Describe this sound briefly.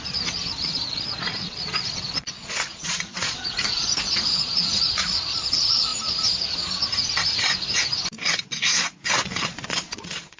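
Hand work with bamboo poles and a hoe.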